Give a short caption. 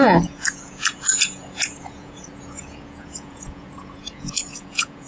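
A person chewing fried octopus, with sharp, irregular wet mouth clicks and smacks throughout.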